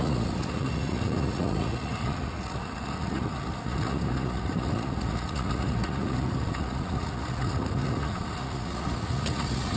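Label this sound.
wind noise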